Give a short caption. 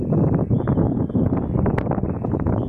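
Wind buffeting the microphone: a loud, rough, uneven rumble in the low range.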